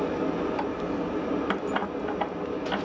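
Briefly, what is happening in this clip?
Forging press running steadily while its round fuller dies squeeze the red-hot steel head of a ball-peen hammer, with scattered light ticks over the drone.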